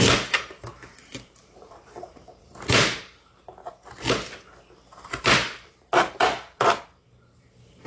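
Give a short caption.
Chef's knife chopping fresh ginger on a plastic cutting board.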